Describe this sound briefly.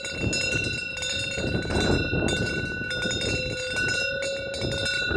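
A Korean temple wind bell (punggyeong) clanging again and again as gusty wind swings its clapper, its ring carrying on between strikes, over the rush of strong wind gusts.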